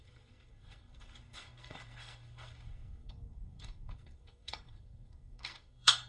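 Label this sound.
rifle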